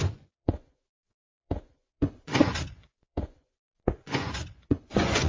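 A series of sudden bangs, about seven, several trailing into a short rumble, each separated by dead silence.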